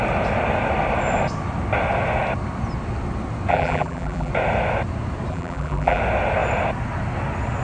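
Steady low rumble of distant jet aircraft on the airfield, with a hiss that cuts in and out abruptly about six times.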